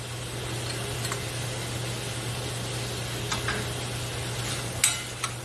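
Prawns and minced garlic sizzling in butter in a stainless-steel sauté pan. From about five seconds in, a metal spoon stirs them, clicking against the pan with short ringing clinks.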